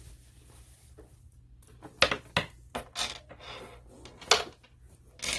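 A leather crossbody bag with a metal chain strap being handled. Several sharp metallic clinks come between about one and a half and four and a half seconds in, and a longer rustle comes near the end.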